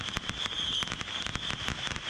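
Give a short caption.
Fireworks crackling and popping in a rapid, dense string of sharp reports.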